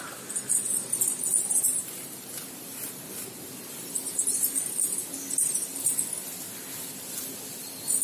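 Birds calling: clusters of short, high chirps, and a longer wavering call near the end.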